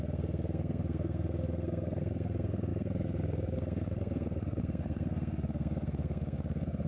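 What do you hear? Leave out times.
Kawasaki Ninja 650R's parallel-twin engine running at low road speed, its note dipping and rising gently a few times.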